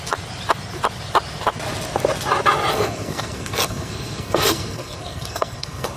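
Steel kitchen knife chopping garlic and onion on a wooden chopping board: sharp knocks of the blade on the wood, about two or three a second with pauses. There is a brief scraping sound about two seconds in.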